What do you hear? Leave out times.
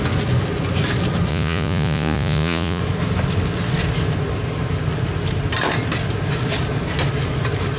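Stainless steel kitchenware clinking: a ladle and a wire noodle strainer knocking against a steel pot and small steel cups in irregular sharp clinks, over a steady low background hum.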